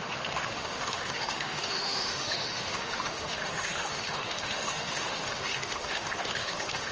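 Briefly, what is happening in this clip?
Stream rushing over rocks, a steady, even rush of water, with now and then a brief, faint, high bird chirp.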